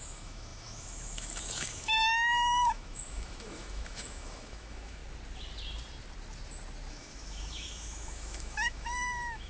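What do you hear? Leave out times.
Domestic cat meowing.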